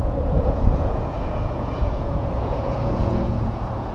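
Outdoor background noise: wind buffeting the microphone over a steady low rumble, with a faint click just after the start.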